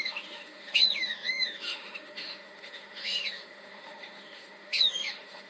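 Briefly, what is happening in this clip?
Bird calling.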